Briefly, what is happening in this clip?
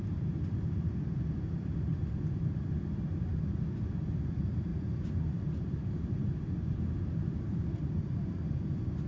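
Cabin noise of a Boeing 787-9 Dreamliner on approach: a steady low rumble of engines and airflow heard from a window seat, with a faint steady high whine over it.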